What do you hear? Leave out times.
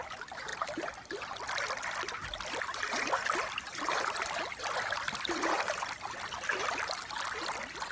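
Small waves on a lake lapping faintly at the shore in irregular little splashes.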